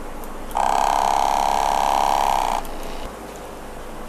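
Battery-powered ATMAN ATOM-2 aquarium air pump running with its case open, its mechanism humming steadily. About a second in, a louder, flat-pitched buzz from the mechanism comes in for about two seconds, then the sound drops near the end; the pump's vibrating mechanism is loud.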